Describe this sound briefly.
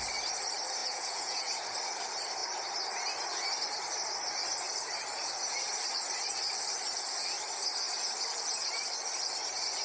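Starlings chattering.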